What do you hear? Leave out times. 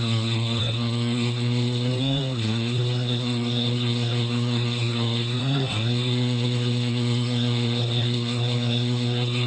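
Parrot AR.Drone quadcopter's four motors and propellers running steadily in flight, heard from on board, with a steady high whine; the pitch dips briefly and recovers several times as the motor speed changes.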